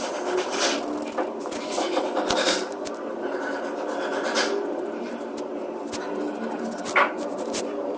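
Graphite pencil scratching on drawing paper in short sketching strokes, faint and dry.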